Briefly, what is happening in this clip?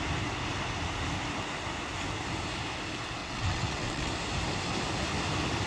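Small waves of a calm sea washing onto a sandy beach in a steady wash, with a low rumble of wind on the microphone.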